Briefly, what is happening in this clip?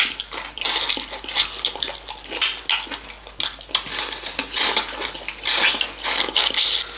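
Close-miked wet eating sounds from two people eating spicy chicken feet in sauce with their hands: irregular chewing, sucking on the bones and lip-smacking, heard as many sharp wet clicks and smacks, a few much louder than the rest.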